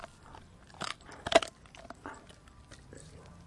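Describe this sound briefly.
A Doberman gnawing a raw frozen pig's foot with her back teeth.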